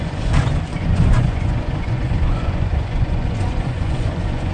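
Steady low engine and road rumble heard from inside a moving vehicle driving in traffic, with two brief knocks about half a second and just over a second in.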